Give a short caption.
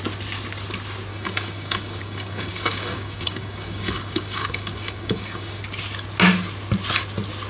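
Spatula scraping thick chocolate cake batter out of a stainless steel mixing bowl into a lined cake pan: faint scrapes and small ticks.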